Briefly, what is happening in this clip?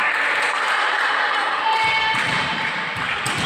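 Indoor volleyball play in a sports hall: short high squeaks of shoes on the court floor, a few ball hits and players' voices, all echoing in the hall.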